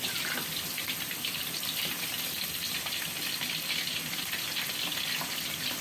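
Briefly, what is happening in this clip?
Chicken pieces deep-frying in hot oil in a wok: a steady crackling sizzle of bubbling oil, with many small pops.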